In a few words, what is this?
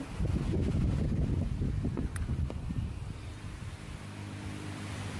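wind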